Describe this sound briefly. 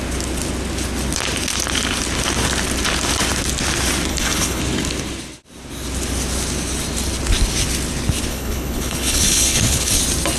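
Blocks of gym chalk being crushed and crumbled by hand.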